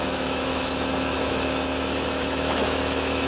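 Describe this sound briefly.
A Citroën 2CV's small engine running at steady revs.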